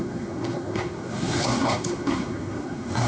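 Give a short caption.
Kitchen knife chopping red bell pepper on a plastic cutting board.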